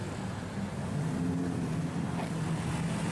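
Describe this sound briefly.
Street traffic noise.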